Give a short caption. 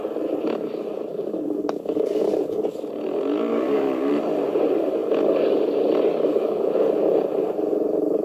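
450cc four-stroke motocross bike running under the rider, its engine revving up and down through the gears as it is ridden around a dirt track.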